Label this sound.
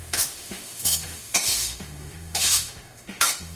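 wok stir-frying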